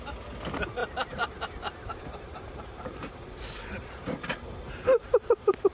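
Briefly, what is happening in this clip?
A Hyundai i10 hatchback driving on a gravel lot.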